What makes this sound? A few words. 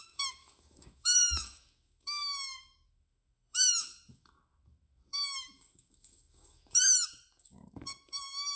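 dog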